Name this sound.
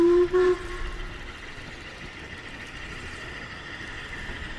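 train whistle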